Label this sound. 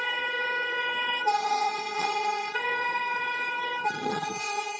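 fire engine siren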